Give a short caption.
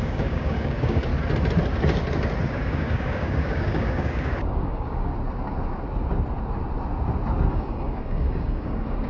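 Passenger train running along the line, heard from inside the carriage: a steady low rumble of wheels on the rails. A few abrupt changes in tone, where short clips are joined.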